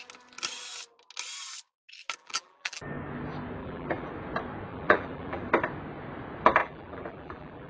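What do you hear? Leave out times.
Short whirring bursts of a cordless drill-driver taking out screws, broken by dead gaps.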